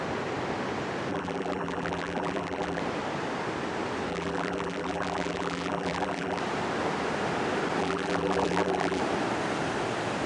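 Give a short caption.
Fountain water spilling in a sheet over a low wall into its basin: a steady rushing splash.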